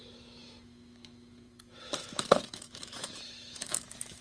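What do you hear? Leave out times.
Plastic Bic lighters clicking and clattering against one another in a plastic tub as a hand rummages through them, in irregular bursts with a few sharp knocks.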